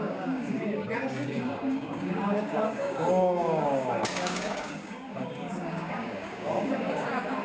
gelsenkirchen-horst, devensstrasse - gaststätte norkus